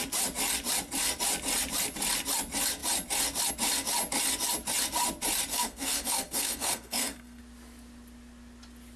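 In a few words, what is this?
hacksaw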